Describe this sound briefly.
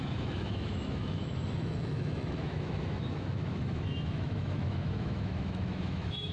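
Steady street noise from motor traffic: a continuous low rumble.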